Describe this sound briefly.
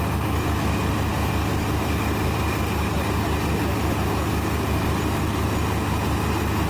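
Dando Terrier drilling rig and its compressor running during angle air drilling: a steady, loud machine drone with an even, fast low pulse.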